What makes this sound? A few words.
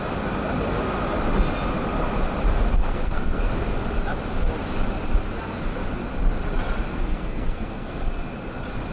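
jet aircraft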